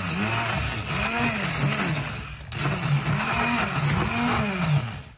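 Electric stick blender whirring in a bowl of eggs and sugar, being beaten until pale and frothy; its motor pitch wavers up and down about twice a second as it works through the mixture. It cuts off suddenly near the end.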